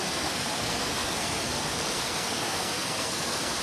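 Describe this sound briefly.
Steady rush of water in a dissolved air flotation (DAF) basin during a sludge skim, as the raised water level carries the floated sludge over the trough wall to waste.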